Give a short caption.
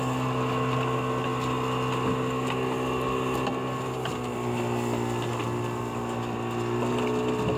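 A small fishing boat's engine running steadily under way.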